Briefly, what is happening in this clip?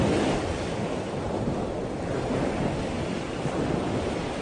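Ocean surf washing in.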